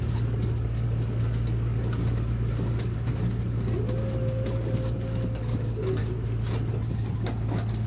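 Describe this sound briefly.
Tourist road train running through town.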